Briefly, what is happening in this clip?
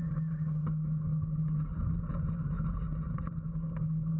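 Small electric racing car's motor and drivetrain whining as it pulls away.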